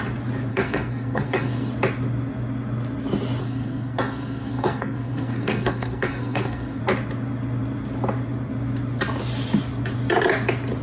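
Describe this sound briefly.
Irregular small clicks and taps of metal cable lugs and terminal nuts being handled and hand-tightened onto battery terminal posts, over a steady low hum.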